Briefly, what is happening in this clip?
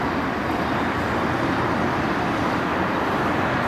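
Steady outdoor background noise.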